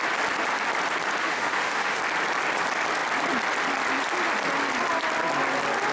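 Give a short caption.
Long, steady applause from a large standing crowd, with voices mixed in among the clapping.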